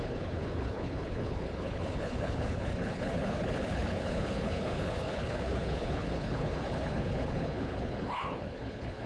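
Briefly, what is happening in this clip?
Long freight train rolling past.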